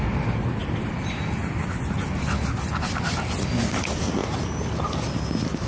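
Dog panting over a low rumble, with a couple of sharp clicks in the second half.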